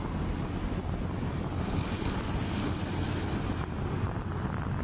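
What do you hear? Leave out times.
Riding a motor scooter through road traffic: wind rushes over the microphone while the scooter's small engine runs steadily underneath, and the noise grows a little louder as it picks up speed.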